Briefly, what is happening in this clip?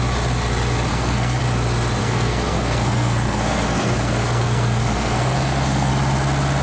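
Unimog's diesel engine heard from inside the cab, running at low revs with a steady, loud drone that shifts up and down in pitch several times.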